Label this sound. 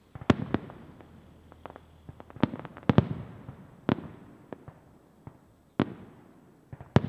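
fireworks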